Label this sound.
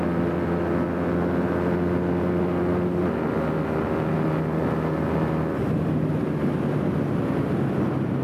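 motorcycle engine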